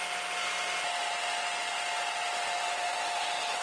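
Handheld hair dryer running steadily, with a whine over the rush of air, heating the glass to soften the screen adhesive.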